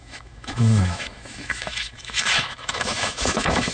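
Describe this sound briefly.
Book pages rustling and being leafed through, with irregular papery clicks.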